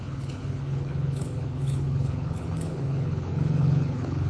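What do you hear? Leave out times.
A baby macaque chewing and picking through puffed corn snacks.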